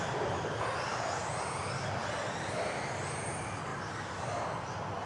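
Several electric RC off-road racing cars driving laps together, their motors giving high whines that rise and fall as they accelerate and brake, over a steady hiss of tyres on the floor.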